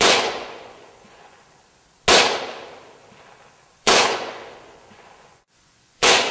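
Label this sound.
gunshot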